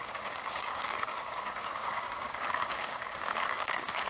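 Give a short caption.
Small plastic wheels of a toy car pushed by hand along a rough concrete wall top: a steady gritty rolling noise with small clicks.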